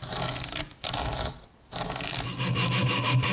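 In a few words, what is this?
sandpaper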